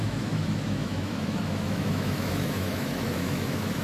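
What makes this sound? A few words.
kart engine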